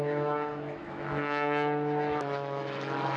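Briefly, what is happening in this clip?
Aerobatic propeller plane's piston engine and propeller running loud. The engine note rises and falls in pitch as the plane manoeuvres.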